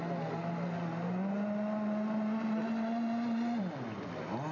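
RC racing powerboat's motor running at speed, a steady whine that steps up in pitch about one and a half seconds in, holds, then dips sharply near the end and climbs straight back up.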